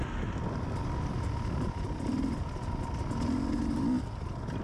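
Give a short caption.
Several enduro dirt-bike engines revving and running together, with many overlapping pitches rising and falling.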